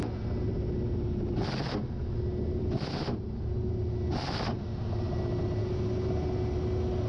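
Ka-52 attack helicopter in flight: a steady low rumble from its twin turboshaft engines and coaxial rotors, with a thin steady hum. A sharp click comes just after the start, then three short rushing bursts a little over a second apart.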